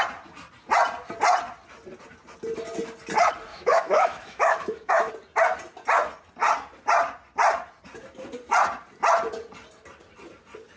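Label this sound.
dog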